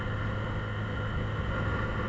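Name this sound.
motorcycle engine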